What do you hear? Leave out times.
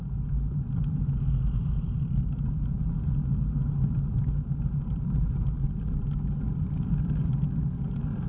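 Steady low rumble of wind buffeting a bicycle camera's microphone and tyres rolling over a wet, icy road while riding.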